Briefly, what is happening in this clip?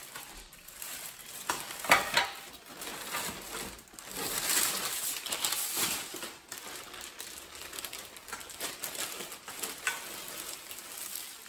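Plastic packaging bags and cardboard crinkling and rustling as wrapped cradle parts are handled and lifted out of a box, in irregular bursts with a few short knocks.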